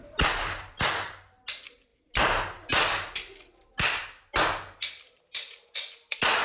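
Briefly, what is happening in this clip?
Silver toy revolver firing a rapid, uneven string of about sixteen sharp bangs, each with a short fading tail.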